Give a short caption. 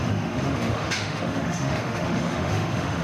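A Tilt-A-Whirl ride running: its cars and platform rolling round the track with a steady, uneven rumble and clatter.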